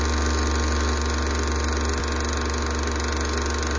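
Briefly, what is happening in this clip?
16mm film projector running: a steady mechanical whirr over a strong low hum, unchanged throughout.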